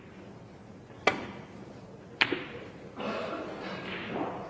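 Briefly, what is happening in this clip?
Snooker shot.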